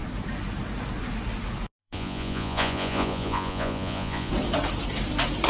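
Pumpkin and onion sizzling steadily in a stainless steel pot. After a brief dropout about two seconds in, the sizzle goes on with scattered clicks and taps as cooked chickpeas go into the pan and a spatula works against the metal.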